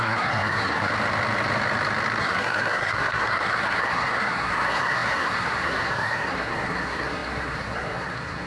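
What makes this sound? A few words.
truck engine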